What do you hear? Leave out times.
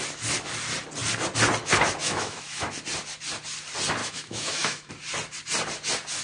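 Quick, repeated rubbing strokes of a small tool over a diamond painting canvas, pressing shifted drills back into line to fix 'rivers' in the rows.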